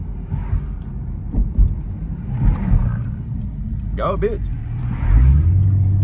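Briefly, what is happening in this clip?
Supercharged 6.2-litre V8 of a Chevrolet Camaro ZL1 at full throttle, heard from inside the cabin.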